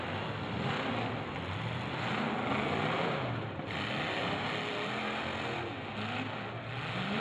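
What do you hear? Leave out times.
Several demolition derby cars' engines revving and running hard together, their pitch rising and falling over and over as they maneuver.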